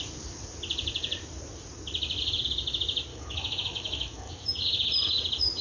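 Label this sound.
animal calls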